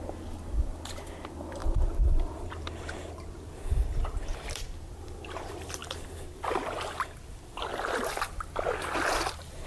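Bare feet wading through shallow floodwater, with a slosh and splash at each step, about one a second through the second half. A few low thumps come earlier.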